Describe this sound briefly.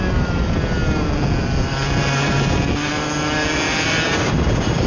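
Onboard sound of a Mini Rok kart's 60cc two-stroke engine at racing speed, its pitch climbing as it accelerates out of corners and dropping away each time the driver lifts or brakes. The rise and fall repeats several times, one lap section after another.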